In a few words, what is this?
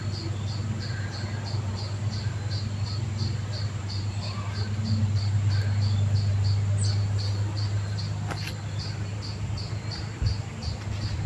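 cricket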